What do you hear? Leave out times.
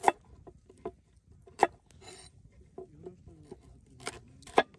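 Large kitchen knife slicing a raw carrot on a wooden cutting board: five loud, irregularly spaced knocks of the blade striking the board, with softer taps between.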